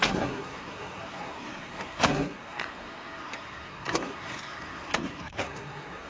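Van door sounds: a heavy thud about two seconds in, then sharp clicks as a Chevrolet Express van's front passenger door handle and latch are pulled and the door swings open.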